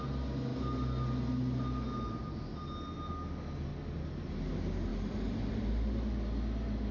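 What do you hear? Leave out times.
Wheel loader's diesel engine running and rising and falling in pitch as it works.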